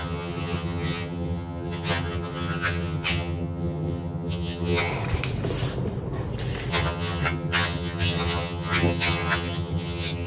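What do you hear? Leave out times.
A sheet of A4 paper being handled and folded on a tabletop: irregular rustling, sliding and scraping as fingers press and run along creases, with a few sharp ticks. A steady low hum runs underneath.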